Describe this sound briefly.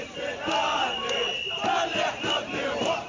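Large crowd of football supporters chanting and shouting together, the voices rising and falling in rhythm.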